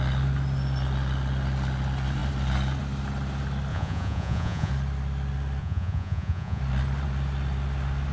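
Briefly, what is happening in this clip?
Small Komatsu crawler bulldozer's diesel engine running steadily while it pushes soil.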